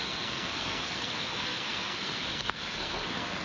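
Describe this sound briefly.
Steady rush of water falling over a waterfall.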